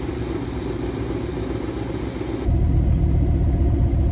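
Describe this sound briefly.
The 1959 Dodge's engine running steadily, heard at its exhaust tailpipe.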